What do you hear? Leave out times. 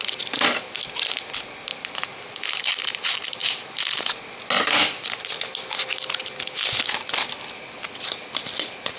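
Trading-card pack wrapper torn open and crinkled by hand, and a stack of cards slid and shuffled one over another: a run of short crackling rustles with a few louder crackles.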